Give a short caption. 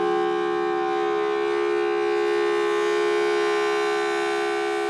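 Federal Signal Thunderbolt 1003 rotating civil-defense siren sounding a steady alert tone made of several held tones together, rising and falling in loudness as the horn turns.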